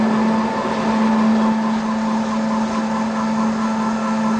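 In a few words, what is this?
milling machine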